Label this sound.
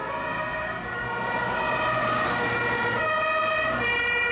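siren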